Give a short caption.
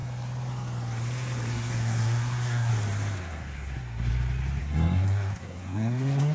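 Nissan Patrol 4x4 engine pulling through deep mud.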